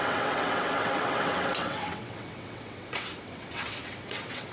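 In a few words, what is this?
heat gun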